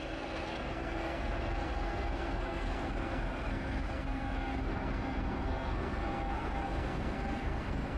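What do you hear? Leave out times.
Diesel engine of an S200 shunting locomotive working under load as it hauls a dead ST40s locomotive past, a loud pulsing low rumble with wheel noise on the rails.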